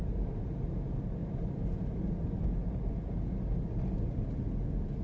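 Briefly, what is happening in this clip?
Steady low rumble of engine and tyre noise inside a car's cabin while it drives along the road.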